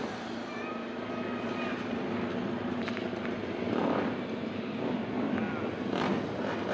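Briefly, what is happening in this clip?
Many racing motorcycle engines running together on the starting grid, with sharp revs blipped now and then.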